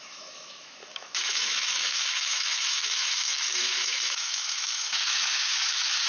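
Food sizzling in a hot frying pan. The sizzle starts abruptly about a second in, just after a single click, and drops away briefly in the middle.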